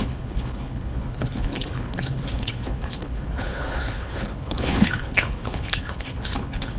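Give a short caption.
Boiled crayfish shells being cracked and peeled by hand close to the microphone: many irregular sharp clicks and crackles, mixed with biting and chewing.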